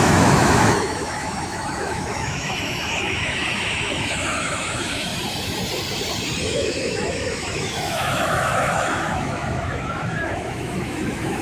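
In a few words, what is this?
waterfall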